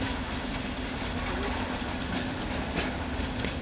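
ED4M electric multiple unit running as it departs the station: a steady rumble with a constant low hum and a few wheel clicks near the end.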